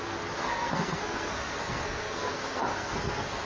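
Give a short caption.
Kittens eating from a large metal tray.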